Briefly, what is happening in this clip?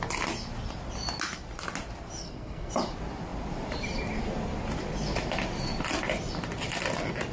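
Vinyl wrap film crinkling and crackling, with irregular sharp clicks, as it is pulled taut by hand and smoothed down with a squeegee.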